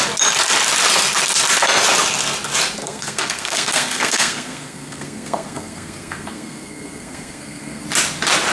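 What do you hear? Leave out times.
Plastic bag crinkling and rustling in bursts as it is handled and frozen shrimp are tipped out of it into a glass bowl of water. The bursts come in three stretches with quieter gaps between.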